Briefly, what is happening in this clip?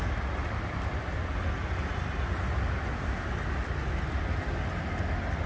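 Steady low rumble of road traffic, continuous and without clear individual events.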